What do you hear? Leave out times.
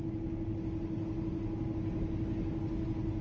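Semi-truck's diesel engine and tyres droning steadily inside the cab at highway speed, with a steady hum running through the rumble.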